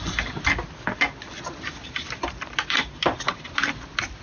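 Irregular light clicks and taps of hard plastic vacuum-cleaner parts being handled and fitted together.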